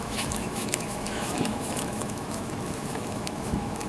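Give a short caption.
Maltese mother dog licking and mouthing her newborn puppy: faint, frequent wet clicks and smacks.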